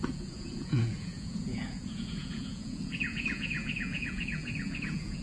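A steady high insect drone, with a bird calling a quick run of about ten short falling notes, about five a second, midway through.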